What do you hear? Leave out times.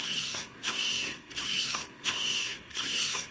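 An old Futaba hobby servo whining as a servo tester on auto sweeps it back and forth, driving an aileron through its push rods.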